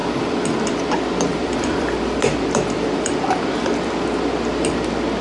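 Metal fork clicking and scraping against a glass bowl while twirling spaghetti, with soft wet chewing sounds. The sharpest click comes a little under two and a half seconds in, with a second one just after.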